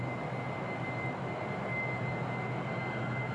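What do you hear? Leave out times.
Steady factory-floor background noise of an assembly plant: an even rush of ventilation and machinery over a low hum, with a faint steady high whine running through it.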